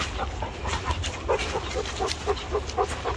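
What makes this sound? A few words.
dog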